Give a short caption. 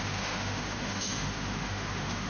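Dry long-grain rice and browned vermicelli stirred in a stainless steel pot with a wooden spoon, giving a few brief rustling scrapes over a steady low hum.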